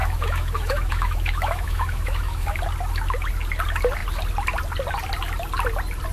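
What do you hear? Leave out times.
Shallow water lapping and trickling at the shore: a constant patter of small bubbling plinks over a steady low rumble.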